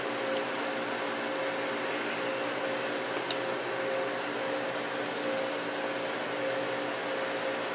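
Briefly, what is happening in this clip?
Steady mechanical hum of refrigerated glass-door drink coolers, their fans and compressor running with a constant tone. There are a couple of faint ticks.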